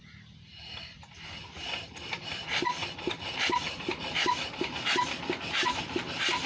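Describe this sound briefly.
Petter diesel engine being turned over by hand to start it.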